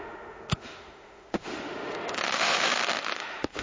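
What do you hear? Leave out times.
Aerial fireworks going off.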